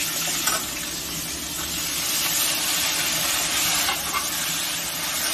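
Vegetables frying in hot oil in a steel kadai: a steady sizzle, with a steel spatula stirring and scraping the pan, about half a second in and again past the middle.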